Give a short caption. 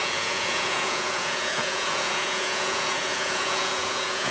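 Electric hand mixer running, its beaters churning thick cake batter.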